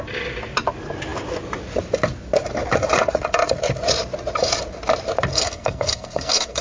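Screws being backed out of an RV awning motor's plastic end cover with a hand screwdriver: a scattered run of small metallic clicks, taps and scrapes.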